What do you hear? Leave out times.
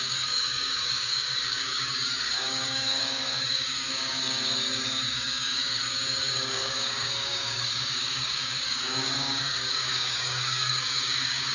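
JJRC V686 toy quadcopter hovering, its motors and propellers giving a steady high-pitched whine over a lower buzz, the pitch wavering slightly as it holds position.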